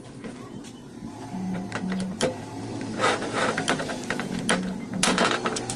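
Irregular sharp metallic clicks and light scrapes of a needle tool working in the centre nozzle of a cast-iron burner, over a low steady hum with a short two-note pattern recurring about every three seconds.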